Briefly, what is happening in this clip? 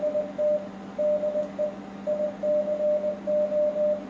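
Morse code sent as a mid-pitched tone keyed on and off in short and long elements: a transceiver's CW sidetone while the HF linear amplifier is keyed to transmit. It plays over a steady low hum.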